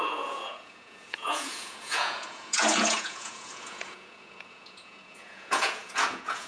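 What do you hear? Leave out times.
A person sighing heavily in a small tiled bathroom.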